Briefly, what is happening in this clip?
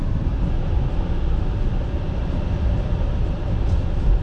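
Car cabin noise while driving: a steady low rumble, heard from inside the car.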